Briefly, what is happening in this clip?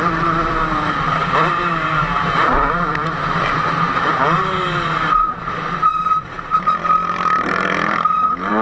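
KTM 150 SX two-stroke motocross engine heard onboard while racing, its pitch rising and falling over and over as the rider works the throttle and gears. It drops off briefly a few times when the throttle is shut.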